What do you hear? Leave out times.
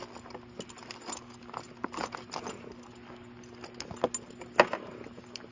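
Irregular clicks and light metallic rattling from a landing net and terminal tackle being handled while a largemouth bass is worked on in the net.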